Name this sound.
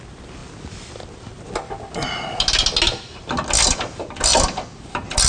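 ratchet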